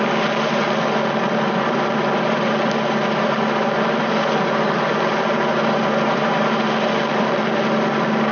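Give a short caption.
Helicopter flying overhead, its rotor and engine running with a steady pitched drone.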